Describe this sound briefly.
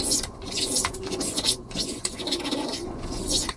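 A tiny Japanese block plane shaving Australian ironbark, taking fine curled shavings. Each stroke makes a scraping hiss: a few long strokes.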